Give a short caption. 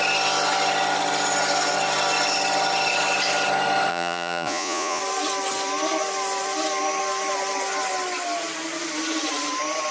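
A band saw running as it cuts a curved wooden piece.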